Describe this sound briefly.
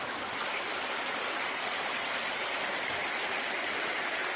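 Shallow, low river running over rocks in a riffle, a steady rush of water that grows slightly louder.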